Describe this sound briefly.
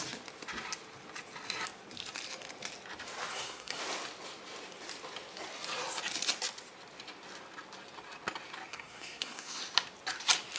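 Masking tape and paper masks being peeled off a painted plastic model aircraft and balled up by hand: intermittent crinkling and tearing rustles with small sharp clicks.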